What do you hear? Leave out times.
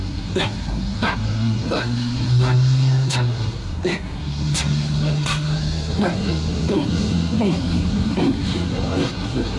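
A hip-hop style backing beat.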